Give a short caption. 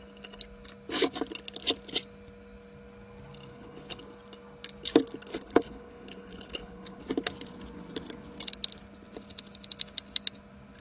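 A small screwdriver undoing screws and the plastic end caps of a steel-framed camera body being worked loose, giving scattered clicks and taps.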